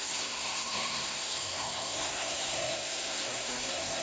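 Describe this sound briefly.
Two-stroke gasoline chainsaw cutting into a large trembesi (rain tree) log. Its engine note keeps rising and dipping as the chain bites into the wood.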